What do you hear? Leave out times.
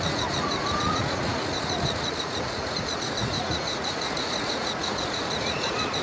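Beach ambience: a steady wash of surf and wind, with a few faint distant bird calls.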